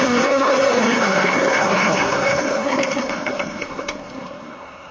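Titan 32Bb lathe spindle and drive coasting to a stop after a threading pass. Its whine falls steadily in pitch and fades over about four seconds, with a few ticks just before it goes quiet.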